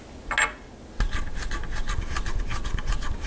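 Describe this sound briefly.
Hand screwdriver driving a wood screw through a metal keyhole hanger into a black walnut sculpture. It gives a quick run of clicks and squeaks as the screw turns into the wood.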